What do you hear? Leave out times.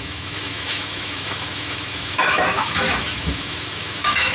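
Sirloin steaks sizzling steadily in a frying pan, with scattered knocks and clatters of kitchen handling.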